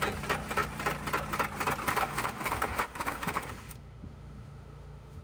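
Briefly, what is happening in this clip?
Block-ice shaving machine shaving a block of ice into a bowl.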